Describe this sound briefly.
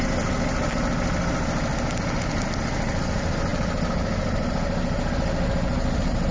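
Opel Movano box van's diesel engine idling steadily.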